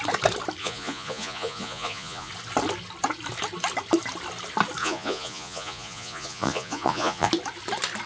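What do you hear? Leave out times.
Spring water running from a hose into a water-filled tub, splashing steadily at a normal, modest flow now that the blocked hose runs freely again.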